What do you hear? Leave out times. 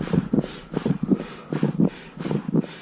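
Manual air pump pumping up a PVC inflatable boat.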